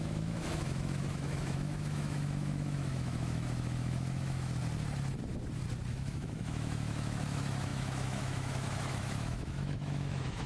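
Tuk-tuk engine running as it drives through floodwater, its tyres splashing and throwing spray, with a small pitch change around the middle. A motor scooter passes through the water near the end.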